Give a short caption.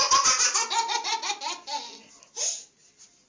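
Toddler laughing.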